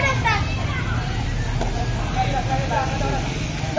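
Boys' voices calling out during a kabaddi raid, loudest in the first half-second and again around the middle, over a steady low background rumble.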